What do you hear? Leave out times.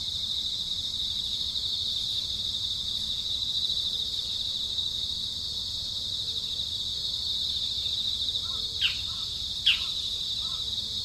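Insects droning steadily at a high pitch.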